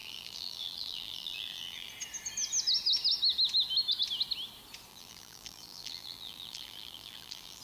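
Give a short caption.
Several songbirds chirping and singing.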